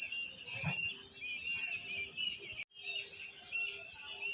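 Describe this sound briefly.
A large flock of quail chicks peeping continuously, many short high chirps overlapping into a dense chorus, with a faint steady hum underneath.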